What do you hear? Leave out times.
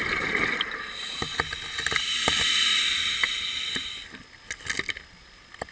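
Scuba diver breathing through a regulator underwater.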